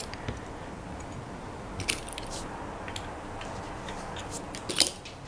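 A few light, scattered clicks and clinks of small metal lock-picking tools being handled and set down on the bench.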